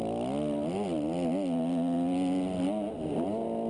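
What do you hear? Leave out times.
250 cc four-stroke motocross bike engine at full race pace, loud and continuous, revving up and falling back again and again as the rider opens and closes the throttle through the gears and corners.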